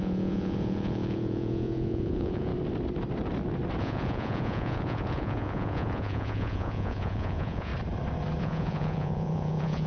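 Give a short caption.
Motorcycle engine running under way, its note rising and falling in steps as the rider works the throttle and gears, with wind rushing over the microphone.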